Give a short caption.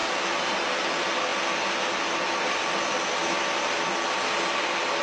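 Twin-screw food extruder running steadily while it extrudes a continuous strand of puffed snack: a loud, even machine noise with a few faint steady hum tones running through it.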